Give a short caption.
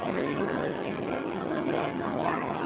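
Indistinct chatter of many voices talking at once in a busy shop.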